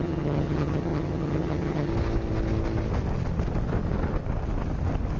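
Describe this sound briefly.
Honda Ruckus scooter's GY6 single-cylinder engine running under way, over a constant low hum and wind on the microphone.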